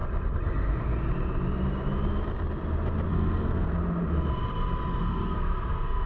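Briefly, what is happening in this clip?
Onboard sound of an Arrma Infraction 8S RC truck running on asphalt.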